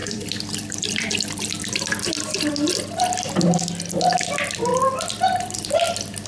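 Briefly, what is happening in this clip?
Thin stream of tap water running into a ceramic bathroom sink, spattering irregularly as a cat laps at it with its tongue. A steady low hum sits underneath.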